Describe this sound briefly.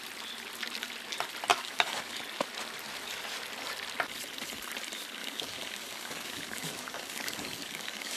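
Steady running water of a mountain stream, with scattered sharp clicks and knocks.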